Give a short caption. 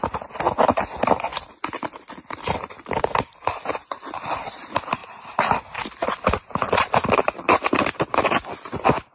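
A cat biting and chewing at the torn edge of a hole in paper, giving rapid, irregular crunching and tearing crackles that come in short bursts.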